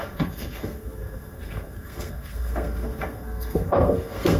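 A few light clicks, then two sharp metal knocks near the end, as the head of an Epple BS 125 GS metal band saw is swivelled on its base and set to a 45-degree mitre.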